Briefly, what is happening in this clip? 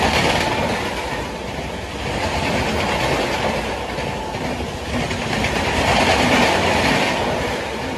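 Express passenger train of LHB coaches running through at speed close by: a steady rush of wheels and air with a regular clickety-clack of wheels over rail joints.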